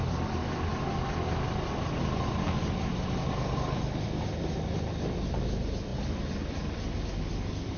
Birdsong, Traffic Sound, Next to the station, small village
Zoom H2n MS +XY
Taitung County, Taiwan, 7 September, 09:00